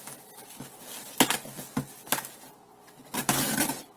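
A knife cutting the packing tape on a cardboard shipping box: a couple of sharp clicks, then a longer, louder slicing stroke near the end.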